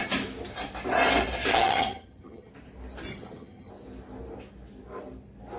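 Metal kitchenware clattering: a steel pot and utensils knock against the stove and pan in a quick series of clanks, the loudest about one and a half seconds in. Then softer scraping as the semolina mixture is stirred in the pan.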